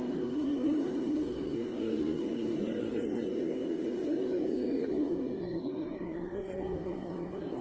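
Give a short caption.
Radio-controlled model wheel loader running as it drives and pushes dirt.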